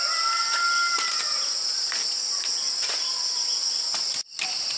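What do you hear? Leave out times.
Steady high-pitched insect drone, cicadas or crickets.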